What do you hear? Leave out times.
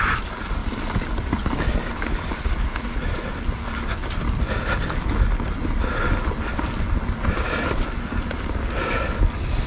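Wind buffeting the microphone over the rumble of a mountain bike riding down a dirt trail, with many small knocks and rattles from the bike over rough ground.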